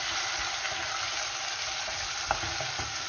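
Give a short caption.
Freshly added diced tomato and green pepper sizzling in hot oil in a granite-coated pot while being stirred with a wooden spoon, with a steady frying hiss. The spoon scrapes and knocks against the pot.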